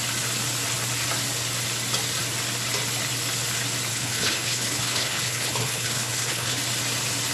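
Chicken breast deep-frying in hot oil in an electric deep fryer: a steady sizzle, with a few light clicks of a metal utensil against a stainless pan.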